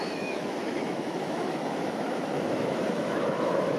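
Surf washing onto the beach, with the distant rush of jet aircraft engines growing louder near the end. A few brief high chirps come near the start.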